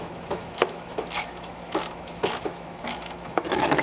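A screwdriver turning the drain plug on a VW MK3 Jetta radiator gives a series of sharp clicks, roughly two a second. About three and a half seconds in, coolant starts pouring out and splashing into a drain pan as the radiator is drained.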